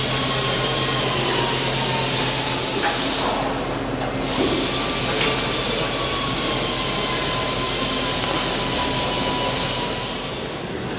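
Polythene masking sheet being peeled and pulled off a freshly painted aircraft fuselage panel: a long tearing, rustling hiss that breaks off for about a second some three seconds in, then resumes and fades near the end.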